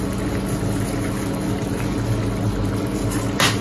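Pork in coconut milk simmering in a frying pan, a steady low bubbling with a faint hum underneath. A single sharp click sounds about three and a half seconds in.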